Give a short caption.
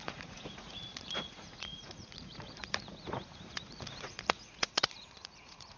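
Campfire of slightly damp firewood crackling, with irregular sharp cracks. A small bird chirps briefly a few times in the background.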